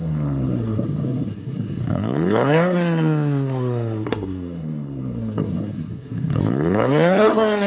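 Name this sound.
car exhaust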